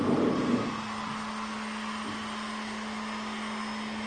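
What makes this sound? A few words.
electric motor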